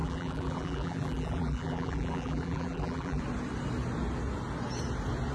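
Steady background din of distant road traffic, with one short faint high chirp about four and a half seconds in.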